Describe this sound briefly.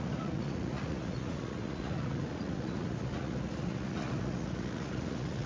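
Steady loud low rumble of a vessel's engine with water and wind noise, a faint steady hum over it, and a few faint clicks.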